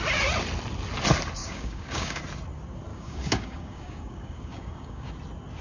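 Tent fabric being handled while the inner tent is closed: a short rasping rustle, then two sharp knocks about two seconds apart, with a lighter rustle between them.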